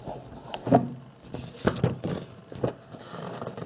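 Hands pressing and smoothing a paper sticker label onto the lid of an aluminium screw-lid tin: faint rustling and scattered small clicks, with a light knock about a second in.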